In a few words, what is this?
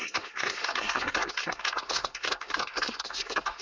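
applause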